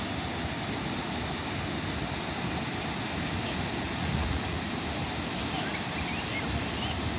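Steady rushing of a low waterfall cascading over a rock ledge into a pool, with a few faint high chirps in the second half.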